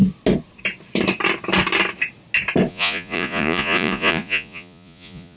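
Wooden rolling pin rolling out a slab of clay on a wooden board: a run of short rolling strokes broken by sharp knocks and clatters as the slab is lifted, turned and set back down.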